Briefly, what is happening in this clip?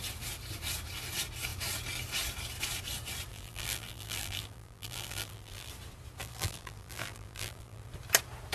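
Baseball cards being thumbed through by hand, a quick run of card-stock flicks and rubs.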